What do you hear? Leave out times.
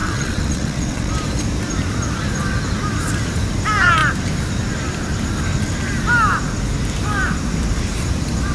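Shiba Inu puppies about four weeks old giving short, high squeaking whines while they nurse.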